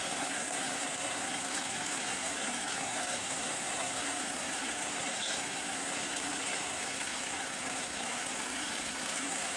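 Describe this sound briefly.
Honda HS970 TS tracked snowblower's single-cylinder engine running steadily under load while its auger and impeller throw snow, with a few sharp clicks scattered through it.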